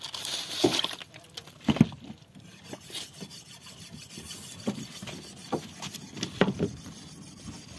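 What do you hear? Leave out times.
Irregular knocking, scraping and rubbing from handling things on a wooden boat deck and in a styrofoam cooler of fish and ice, with a few sharp knocks among them.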